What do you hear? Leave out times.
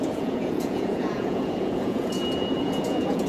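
New York City subway train running in the station: a steady loud rumble with a thin high-pitched tone that comes and goes a few times.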